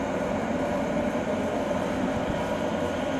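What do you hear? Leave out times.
JR West electric commuter train running past along the platform, its wheels rumbling and clattering over the rails with a steady whine on top.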